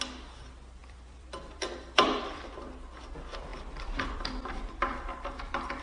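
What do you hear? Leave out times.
A hand screwdriver turning screws into a metal mounting plate.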